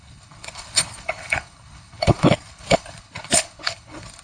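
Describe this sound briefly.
Massey Ferguson tractor differential's bevel gears clicking metallically as the differential is turned by hand.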